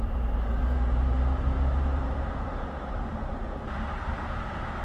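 Road noise of a battery-electric Mercedes EQS SUV driving at speed: tyres rumbling on the asphalt and wind rushing, with a strong low hum and no engine note. About four seconds in the sound changes abruptly, the low rumble dropping and the hiss of tyres and wind growing brighter.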